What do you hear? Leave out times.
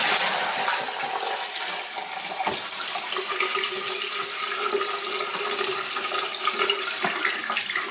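Dirty wash water pouring from a plastic tumbling barrel into a stainless steel bowl and overflowing into a sink.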